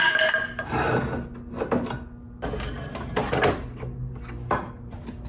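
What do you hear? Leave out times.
Table saw blade cutting a square stick into a round dowel through a plywood dowel-making jig, a steady rasping cut over the motor hum.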